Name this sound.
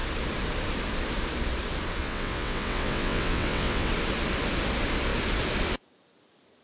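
noise music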